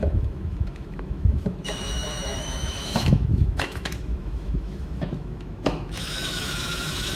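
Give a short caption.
Cordless drill driving bolts into the side panel of a flat-pack shelf unit.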